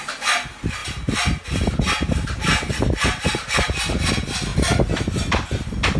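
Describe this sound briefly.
KDK W40Y 16-inch electric fan running.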